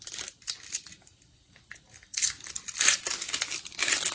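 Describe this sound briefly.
Foil wrapper of a Donruss football card pack crinkling and tearing as it is opened by hand. The crackling comes in two spells.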